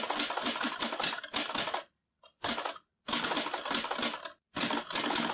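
Rapid key clicks of typing, in several quick bursts broken by short silent gaps.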